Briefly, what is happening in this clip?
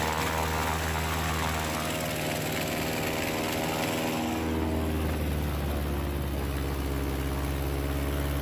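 Airboat engine and propeller running at speed.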